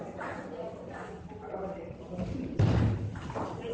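Table tennis rally in a large hall: short sharp clicks of the ball, with one loud thump just before three seconds in, over background chatter.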